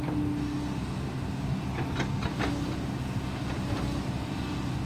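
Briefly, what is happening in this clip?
Compact tracked excavator's diesel engine running steadily while the hydraulics work the boom, arm and bucket and swing the upper body. A few sharp metal clanks.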